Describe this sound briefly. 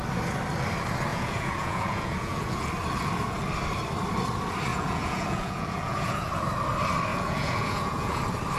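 Long-handled propane weed-burner torch running with a steady rushing noise as its flame singes the fur off marmot carcasses.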